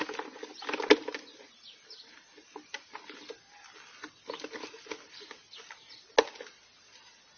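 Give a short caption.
A small trapped bird fluttering its wings against the inside of a plastic PET-bottle trap.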